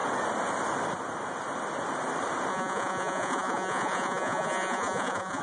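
The four turboprop engines of the C-130 Hercules known as Fat Albert, at takeoff power during its takeoff run, make a loud, steady roar. The roar eases slightly near the end.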